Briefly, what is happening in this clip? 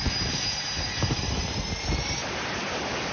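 Jet aircraft noise in two parts.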